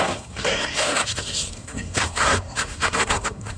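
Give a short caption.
Irregular soft clicks and rubbing: handling noise from a phone being moved about while it films.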